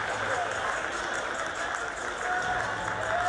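Indoor track arena ambience: a steady hall murmur with a low hum, and faint distant voices calling out, loudest near the end.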